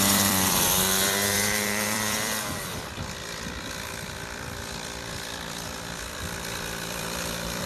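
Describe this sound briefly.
Go-kart engine revving up and down as the kart drifts in circles, its pitch rising and falling with the throttle.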